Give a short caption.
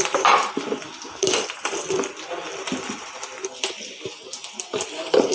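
Steel ladle stirring and scraping chopped onions and capsicum in a kadhai, with irregular clinks and scrapes.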